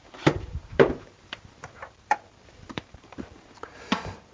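Motorcycle helmets being handled and swapped on a display stand: a series of light knocks and clicks of the hard helmet shells being picked up and set down, several in the first three seconds, the sharpest about a second in.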